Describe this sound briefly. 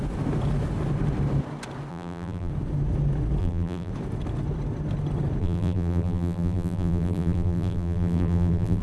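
Car driving along a gravel road, heard from inside the cabin.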